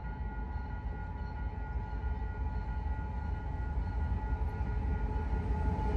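Canadian Pacific freight train approaching a level crossing: a low rumble that grows steadily louder, with steady high ringing tones over it, and a jump in loudness near the end as the locomotive reaches the crossing.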